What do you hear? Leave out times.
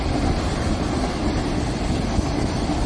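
Electric-hauled container freight train passing close by, its wagons rolling steadily along the rails.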